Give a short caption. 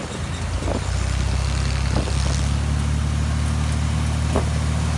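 Flat-fender jeep's engine running under way, heard from the open vehicle with road and wind noise.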